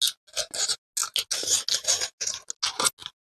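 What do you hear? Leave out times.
Paper tissues crinkling and rustling in short, scattered bursts as they are handled and wiped across mouths.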